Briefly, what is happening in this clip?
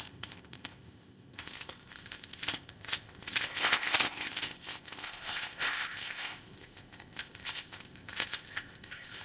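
Foil trading-card pack wrappers crinkling and tearing as they are ripped open by hand. The sound comes in irregular bursts with short pauses between.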